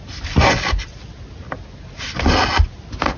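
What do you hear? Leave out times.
Hand cross stitching.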